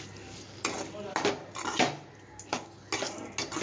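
A metal spatula scraping and knocking against an aluminium kadai while stirring sliced onions, tomatoes and green chillies, in about seven irregular strokes.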